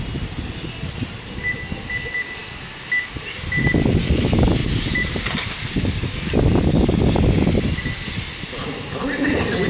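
1/12-scale electric RC racing cars running on a circuit, their motors giving a faint high whine that rises and falls. Voices come through, and there are two louder low-pitched stretches about four and seven seconds in.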